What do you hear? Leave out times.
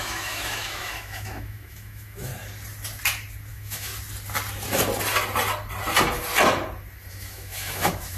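A new sheet-metal rocker panel being handled and slid into place against a pickup's rocker: light knocks and rubs.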